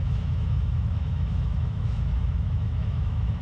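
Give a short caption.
Engine of a small passenger ferry boat running steadily under way, a constant low drone with water and wind noise over it.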